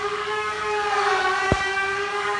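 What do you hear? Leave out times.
A long unbroken siren-like tone that wavers slowly up and down in pitch.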